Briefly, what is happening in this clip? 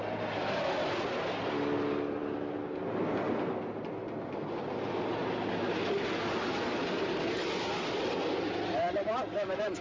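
Cars passing one after another on a road, each swelling and fading.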